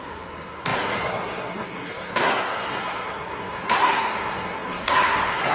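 Badminton rally: four sharp racket strikes on a shuttlecock, roughly one every second and a half, each ringing on in the echo of a large hall.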